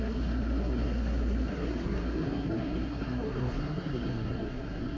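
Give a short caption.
Steady low hum and whir of a building's ventilation blower.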